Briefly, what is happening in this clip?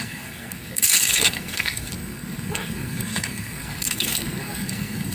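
Wood fire burning under a pot of mussels.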